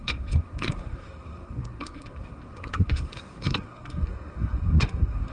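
Irregular clicks and knocks of a handheld phone being handled while walking, over a steady low rumble of wind on the microphone.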